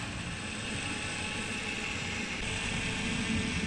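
Countertop blender motor running steadily at full speed, its blades churning canned tuna, rice cakes and water into a liquid shake.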